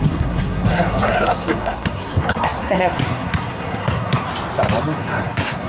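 Futsal players shouting to each other on the court, with a scatter of sharp knocks from the ball being kicked and feet on the artificial turf.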